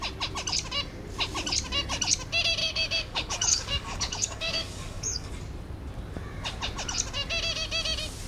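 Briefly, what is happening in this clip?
Zebra finches chirping in three bouts of fast, buzzy, repeated notes, with a few short, high, falling chirps in between.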